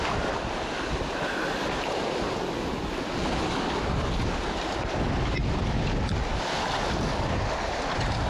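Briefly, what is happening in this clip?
Sea surf breaking and washing over shore rocks, with wind buffeting the microphone in gusts that swell several times.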